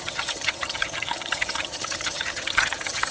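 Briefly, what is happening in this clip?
Batter-coated salmon belly pieces deep-frying in hot oil.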